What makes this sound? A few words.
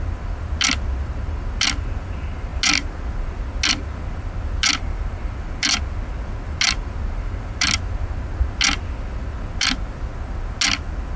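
wall clock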